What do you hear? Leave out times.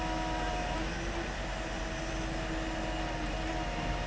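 Timber truck's engine and crane hydraulics running steadily while the truck-mounted loader unloads pine logs; the hydraulic whine shifts up and down in pitch several times as crane functions are worked. A few light knocks come through.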